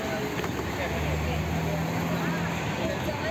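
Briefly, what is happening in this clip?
Steady road and engine noise inside a moving vehicle at highway speed. People's voices are talking over it throughout.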